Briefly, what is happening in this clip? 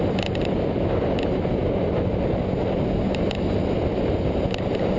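Sportbike engine running at road speed, its note slowly rising and falling with the throttle, under a heavy rush of wind on the microphone.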